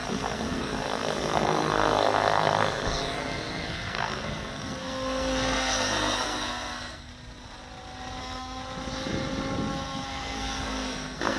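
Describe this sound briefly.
Radio-controlled helicopter in aerobatic flight: whirring rotor blades and a motor whine that sweep down and back up in pitch and swell several times as it passes close and manoeuvres.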